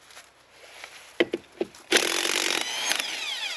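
Corded electric impact wrench with a 19 mm deep socket loosening a wheel nut: it runs in a loud burst from a little past one and a half seconds in, and its motor winds down with a falling whine after the trigger is released. A few sharp clicks come just before the burst.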